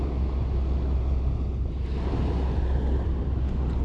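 Ocean surf washing onto the beach, with wind buffeting the microphone in a steady low rumble.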